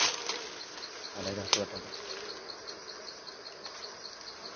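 A disturbed colony of dwarf honeybees buzzing around their exposed comb, with leaves and branches rustling at the start and one sharp click a little under two seconds in.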